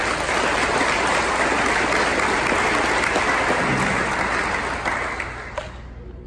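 Audience applauding in a large room. It starts right away, holds for about five seconds, then dies away.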